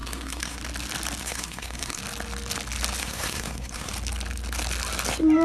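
Thin clear plastic wrapping crinkling and crackling as a small gift is pulled out of it, with a short voice near the end.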